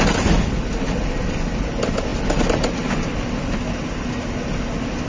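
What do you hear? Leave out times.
Diesel truck running at highway speed, heard from inside the cab: a steady drone of engine and road noise.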